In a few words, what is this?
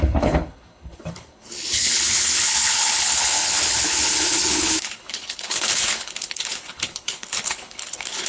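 water tap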